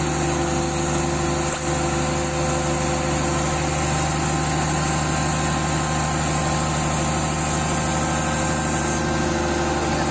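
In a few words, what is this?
diesel engine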